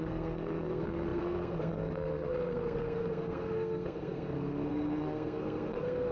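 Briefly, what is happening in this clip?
Onboard sound of a Legend race car's Yamaha motorcycle engine running hard, its revs climbing and dropping again and again through gear changes.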